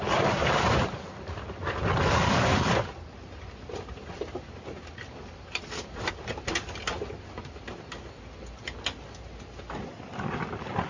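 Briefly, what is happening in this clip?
Plastic tarpaulin rustling and crinkling as it is pulled and stretched into place, in several bursts of swishing.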